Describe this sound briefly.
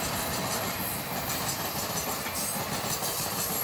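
Indian Railways passenger train passing close by: a steady, loud rumble and clatter of coach wheels running along the rails.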